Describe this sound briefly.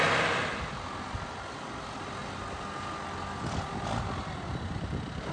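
Diesel engines of John Deere tractors working a corn silage pile, a 7230 pulling a dump body and loader tractors pushing up the silage, running loud and steady.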